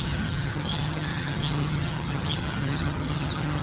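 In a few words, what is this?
bird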